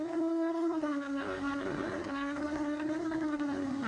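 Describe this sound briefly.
Brushless motors and propellers of a ZMR250 racing quadcopter whining, heard from a camera on board. The pitch rises and falls as the throttle changes.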